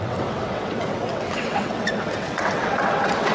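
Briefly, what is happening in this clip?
Badminton arena ambience: a steady crowd murmur, broken by a few sharp clicks of play on court.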